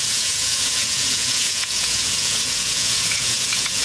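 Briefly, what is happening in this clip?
Wet spice masala of chilli, coriander, garam masala and turmeric powders mixed in water, poured into hot oil with fennel seeds in an aluminium pot and sizzling steadily as the water hits the oil.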